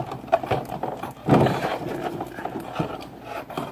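Clear plastic blister packaging being handled and pulled from its box: irregular crinkles, clicks and small knocks, with a soft thump about one and a half seconds in.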